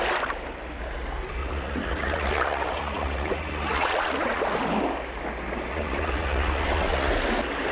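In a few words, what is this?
boat water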